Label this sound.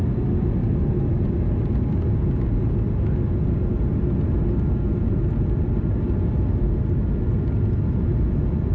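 jet engine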